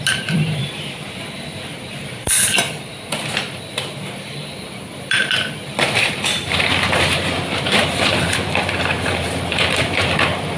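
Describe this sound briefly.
Metal kitchen scissors snipping dried cherries, with sharp metallic clinks of the blades against a small steel bowl.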